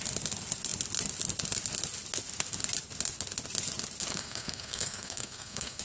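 Small dry twigs crackling and snapping as a handful is fed onto a wood fire burning in a hobo stove: irregular sharp clicks and snaps, several a second.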